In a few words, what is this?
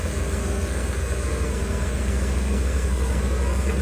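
excavator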